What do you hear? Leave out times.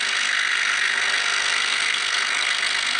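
Excalibur 21-inch scroll saw running steadily, its No. 5 reverse-tooth blade cutting through a wooden plaque on a bevel cut.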